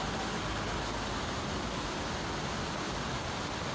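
Steady rushing of river water churning white at the foot of a concrete spillway.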